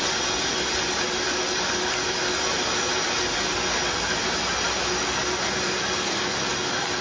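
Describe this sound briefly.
Steady jet turbine noise from a large transport aircraft: an even rushing sound with one constant mid-pitched whine over it, holding at the same level throughout.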